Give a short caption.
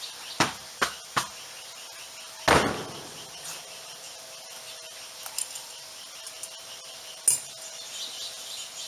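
Hard objects being handled and set down while clearing the old AC site.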